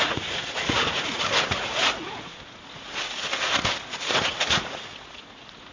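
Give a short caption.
Pomoly LEO 2 hot tent's door zipper being run shut in several rasping pulls, with the nylon fabric rustling.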